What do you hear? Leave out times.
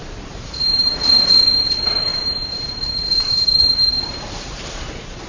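A small high-pitched metal chime struck.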